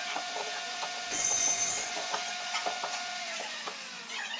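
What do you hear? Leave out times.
Pneumatic brad nailer firing nail after nail into pine boards: many sharp snaps, sometimes in quick runs.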